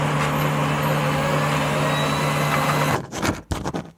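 A steady hiss with a low hum for about three seconds, which cuts off abruptly. Then short scratchy strokes begin: a marker pen writing on a whiteboard.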